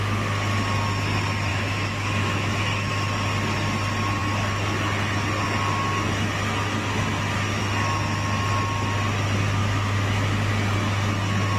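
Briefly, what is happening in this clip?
Track-laying machine running steadily: a loud low engine hum with a thin whine above it that wavers slightly in pitch.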